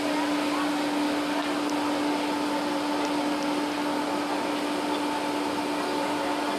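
Steady mechanical whirring drone with a strong constant low hum and a fainter higher hum, like running machinery aboard a ship; it cuts off at the very end.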